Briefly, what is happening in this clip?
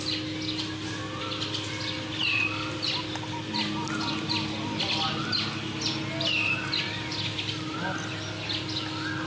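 Birds chirping over and over in short falling chirps, with a steady low hum underneath.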